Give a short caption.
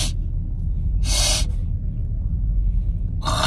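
Steady low rumble of a car on the move, heard from inside the cabin, broken by three short hissing bursts.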